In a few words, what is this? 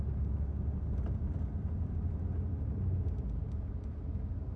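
vehicle interior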